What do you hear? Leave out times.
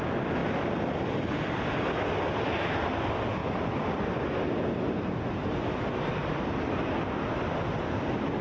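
Jet airliner engines running loud and steady.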